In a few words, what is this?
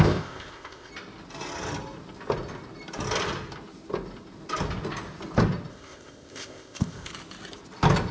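mower steering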